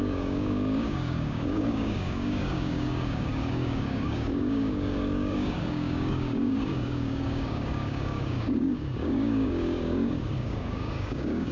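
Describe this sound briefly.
Sport quad (ATV) engine under race load, its revs climbing and dropping again and again as the rider accelerates, shifts and backs off over rough desert terrain.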